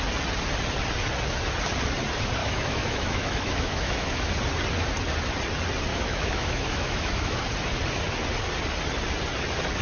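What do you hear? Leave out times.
Heavy rain falling steadily, a dense even hiss.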